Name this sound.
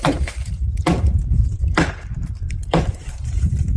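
axe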